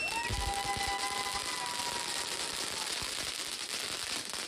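Ground firework fountain (flowerpot) spraying sparks with a dense, steady hiss and crackle. Over it, a whistle-like tone holds for the first two seconds or so.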